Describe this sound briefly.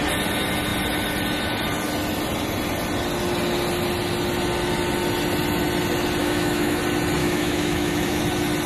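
CNC router spindle cutting cell cast acrylic sheet, with its dust extraction running: a loud, steady mechanical noise.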